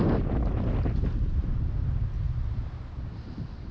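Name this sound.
wind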